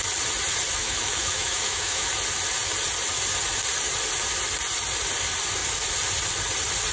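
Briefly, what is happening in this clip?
Diced onions and carrots frying in coconut oil in a Dutch oven: a steady, high hiss of sizzling with a few small pops, a sign the vegetables are cooking.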